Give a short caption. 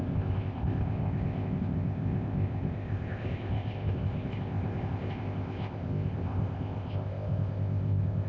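Several race trucks' turbodiesel engines running hard on a wet track, their notes rising and falling as they accelerate and shift gears, over a steady hiss of tyres and spray.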